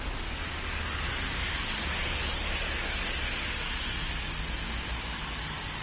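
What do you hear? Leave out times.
Steady rain with road traffic passing on a wet road: several vehicles swish by in slow swells over a low engine rumble.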